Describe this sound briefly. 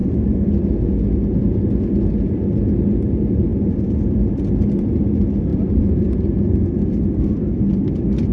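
Jet airliner's engines at takeoff thrust heard from inside the cabin.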